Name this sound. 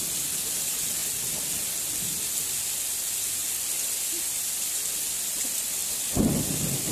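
thunderstorm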